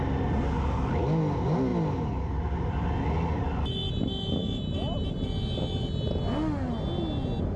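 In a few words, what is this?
motorcycles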